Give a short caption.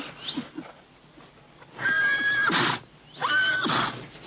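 Horses neighing.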